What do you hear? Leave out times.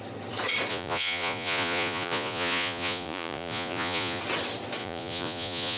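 Oven running with a steady low hum.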